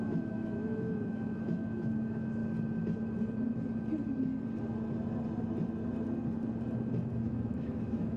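Volvo F12 truck's diesel engine running steadily at motorway cruising speed, heard from inside the cab as an even drone with road noise.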